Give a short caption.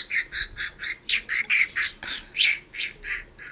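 A man imitating the call of the Yucatán wren with his mouth.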